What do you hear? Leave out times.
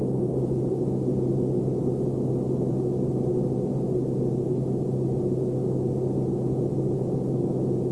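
Caterpillar 219 excavator's diesel engine running steadily: a constant low hum with several steady tones.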